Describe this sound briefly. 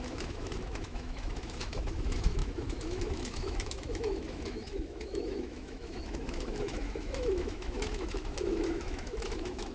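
Many domestic pigeons cooing continuously as a flock, their calls overlapping into a steady low burble. Scattered wing flaps and claps sound as birds take off and land, over a low steady rumble.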